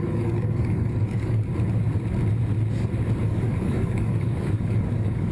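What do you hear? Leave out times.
Loud, steady wind rush and tyre rumble of a mountain bike being ridden at speed, picked up by a camera riding on the bike.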